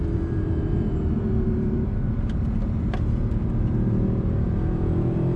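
Mercedes C63 AMG Edition 507's 6.2-litre V8 engine pulling hard on track, its revs climbing twice, with a couple of short clicks.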